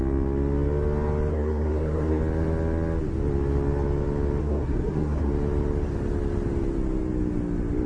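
Sport motorcycle engine running steadily under way, its pitch easing slowly down. About three seconds in it dips and breaks briefly as the throttle is rolled off and back on.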